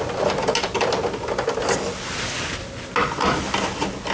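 Small clicks and scrapes of a screwdriver and wire working at a breaker panel's neutral bus bar as a lead is landed and screwed down, with two sharper clicks a little after three seconds in.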